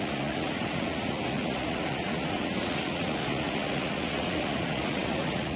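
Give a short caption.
Water pouring through a DVC dam's open spillway gates during a flood release: a loud, steady rush of falling water, deepest in the low range.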